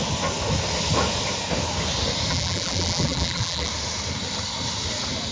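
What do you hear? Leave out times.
Peckett 0-4-0 saddle-tank steam locomotive moving slowly, with a steady hiss of steam and an uneven low rumble underneath.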